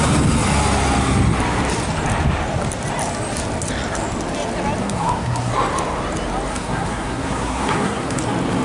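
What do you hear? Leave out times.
A car driving past on the road.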